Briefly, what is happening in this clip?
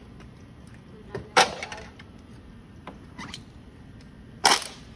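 Handling noise: a scatter of about eight sharp clicks and taps at irregular intervals, as a plastic cup and a toy ride-on car are handled.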